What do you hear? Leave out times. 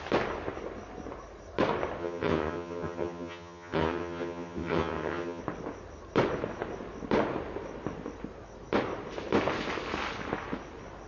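Fireworks and firecrackers going off all around.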